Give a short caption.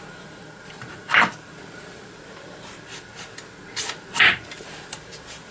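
Kitchen knife cutting cucumber and carrot on a cutting board, each stroke a sharp knock of the blade against the board.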